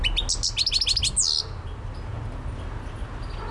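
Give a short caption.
European goldfinch singing in its cage.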